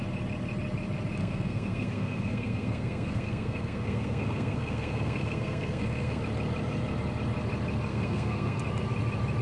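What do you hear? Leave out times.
Scania R420 truck's diesel engine idling steadily, heard from inside the cab.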